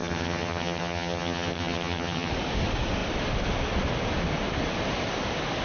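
Ocean surf washing steadily onto a sandy beach.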